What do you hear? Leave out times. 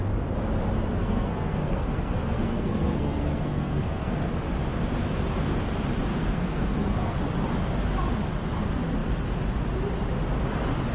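Busy city street ambience.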